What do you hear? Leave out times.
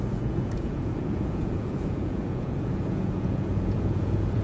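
Steady low rumble of a car driving at freeway speed.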